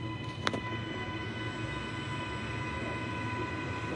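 Queensland Rail electric multiple-unit train rolling into the station, with a low rumble under a steady whine from its traction motors. A single sharp knock comes just under a second in.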